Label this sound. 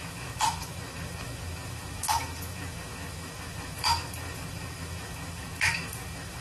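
water drip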